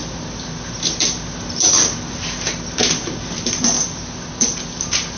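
Nylon zip tie being ratcheted tight around a motorcycle tire to hold its beads together, in a series of short, irregularly spaced clicky zips.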